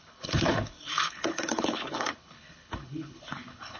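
A hammer knock on an Eaton Model 7 hydrostatic transmission, then a quick run of light metallic clinks and rattles as the housing and its input shaft are worked to free a stuck C-clip.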